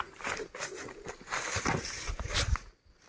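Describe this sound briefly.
Footsteps crunching and rustling through sawdust, brush and leaves.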